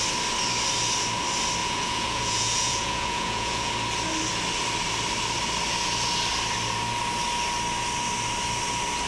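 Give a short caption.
Stainless-steel KRL Commuter Line electric train standing at the platform with its onboard equipment running: a steady hum under a constant high whine.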